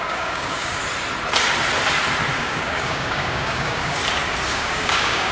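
Ice hockey play: steady rink noise of skates and play on the ice, with a sharp knock about a second in and a couple of lighter knocks later.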